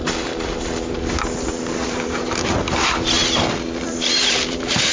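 Hand ice auger being cranked through lake ice: its blades scrape and crunch in uneven strokes, with a few sharper grinding bursts, the loudest near the end. A steady low hum runs underneath.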